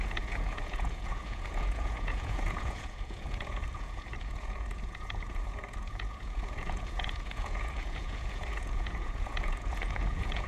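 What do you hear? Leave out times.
Wind buffeting the microphone of a camera moving along a dirt and gravel track, over the steady rolling noise of tyres on the rough surface, with scattered clicks and rattles from bumps.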